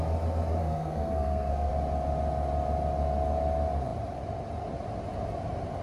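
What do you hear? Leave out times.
NABI 42 BRT transit bus heard from inside the passenger cabin while driving.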